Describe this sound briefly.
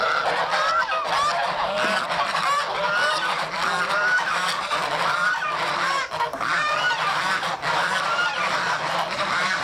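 A flock of white domestic geese honking, many short calls overlapping without a break.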